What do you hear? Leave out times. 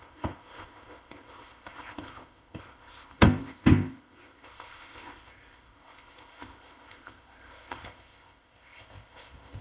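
Plastic worm breeding trays knocking and thunking against the rim of a worm bin as they are emptied and set down. The knocks come in groups.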